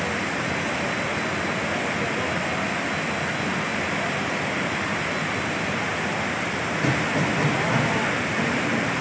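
Steady rushing roar of muddy floodwater and mudflow surging through a railway station, with uneven low rumbles from about six and a half seconds in.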